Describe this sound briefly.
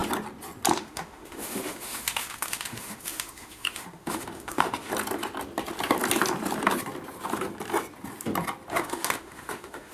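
Hands packing plastic electric-scissor parts and a coiled charger cord into a cardboard box with a molded pulp insert: irregular clicks, knocks and rustling of plastic and cardboard.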